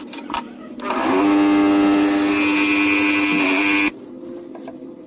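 Einhell TC-SS 405 electric scroll saw running: the motor spins up about a second in, runs steadily for about three seconds with a high whine joining partway through, and cuts off abruptly. After it, faint rubbing and scraping of a small part being sanded by hand on sandpaper.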